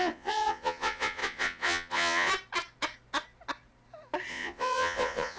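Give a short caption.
A woman laughing uncontrollably in about six bouts, each a fast run of ha-ha pulses, with short breaks for breath between them.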